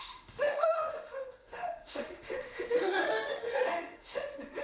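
A woman laughing in a string of short bursts.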